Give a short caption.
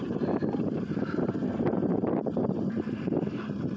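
Wind rushing and buffeting inside a moving aerial tramway cabin as it travels along its cable.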